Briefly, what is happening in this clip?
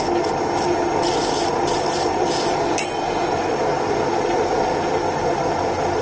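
Electric scooter hub motor spinning its wheel in the air: a steady motor whine with a rubbing scrape and a few clicks.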